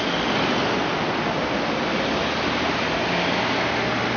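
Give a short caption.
Road traffic on a busy multi-lane road, a steady rush of tyres and engines.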